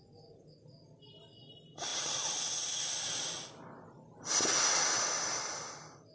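A man draws two long, hissing breaths through his nose, one about one and a half seconds in and a second a couple of seconds later.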